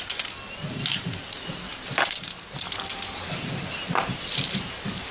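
Plastic Lego Technic parts clicking and rattling as a small axle assembly is turned over and worked in the hands: scattered sharp clicks, with a quick cluster of them a little over one and a half seconds in.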